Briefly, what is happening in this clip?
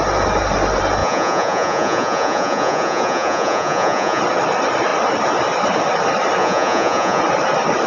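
Steady rush of water pouring from an outflow into a shallow ditch.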